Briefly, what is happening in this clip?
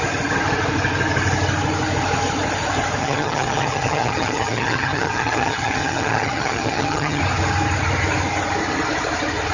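SRT diesel locomotive 4033 running steadily as it hauls a passenger train past, an even engine drone over the low rumble of the moving train.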